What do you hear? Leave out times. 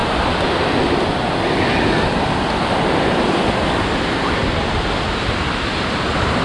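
Ocean surf washing onto a sandy beach, a steady rush of waves with wind on the microphone.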